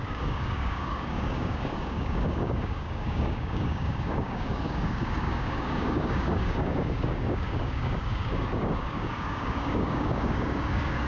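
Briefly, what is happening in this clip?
Motorcycle riding through city traffic: the bike's engine running under a steady rush of road and wind noise on the microphone, with surrounding cars.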